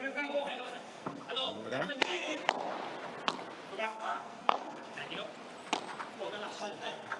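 Padel ball being struck by paddles and bouncing on the court during a rally: a string of sharp knocks, roughly one a second, with voices underneath.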